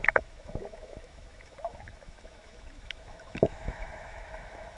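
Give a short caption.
Muffled underwater sound heard through a submerged camera: scattered clicks and knocks over a faint steady hum.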